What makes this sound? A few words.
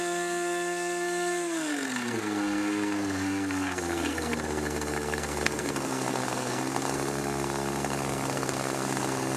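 model airplane engine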